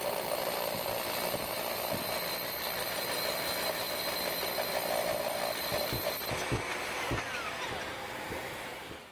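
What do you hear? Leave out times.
Hilti TE-50 AVR corded combo hammer drilling into a concrete block, with the steady, dense hammering rattle of the rotary hammer running under load.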